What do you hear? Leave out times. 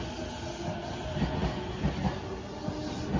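JR East E233 series electric train rolling past along the platform: a steady rumble with the wheels clacking over rail joints in a repeated rhythm, and faint tones from the running gear.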